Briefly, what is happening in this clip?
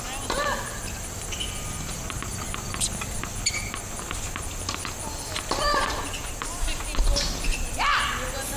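Tennis balls struck by rackets and bouncing on a hard court during a rally.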